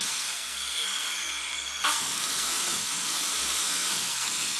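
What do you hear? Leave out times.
Bosch chop saw's brushed motor running at full speed, a loud steady whine and rush with no load on the cutting disc. The armature's rebuilt commutator runs without sparking: the repair works.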